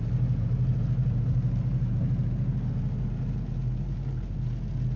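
Semi truck's engine droning steadily at highway speed, with road noise, heard from inside the cab.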